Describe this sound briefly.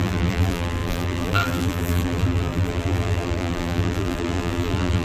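Steady street-traffic rumble: vehicle engines running.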